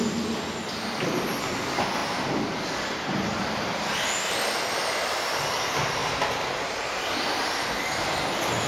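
Several 1/10-scale electric off-road buggies racing on a carpet track: a steady wash of motor and gear whine and tyre noise, with whines rising and falling as the cars speed up and slow for corners.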